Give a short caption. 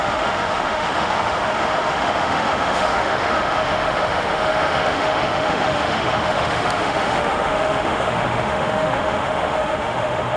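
A 1997 Kenworth T600 semi tractor's Cummins N14 inline-six diesel running steadily as the truck drives slowly, with a steady whine over the engine.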